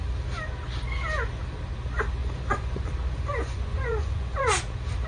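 Newborn puppies squeaking and whimpering: a string of short, faint, high cries that slide down in pitch, one or two a second.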